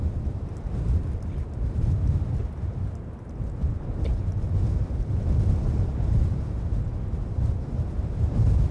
Hilary Wilson keeps Rough Fell sheep and has written a book about hill farming. She has collected a lot of oral histories of hill farmers in Cumbria, and is very keen on the Rough Fell sheep and the whole way of life that surrounds farming this breed in the Lake District. This is the sound of the wind on her farm, which I think does a great job of evoking all the reasons why the Rough Fell sheep needs such a thick, coarse fleece to protect it from the elements.
Cumbria, UK, 3 January 2012, 15:00